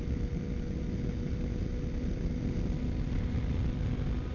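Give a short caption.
2006 Suzuki Katana 600's inline-four engine running at a steady freeway cruise, its note holding nearly level with a slight rise. Heavy wind rush buffets the helmet-mounted microphone.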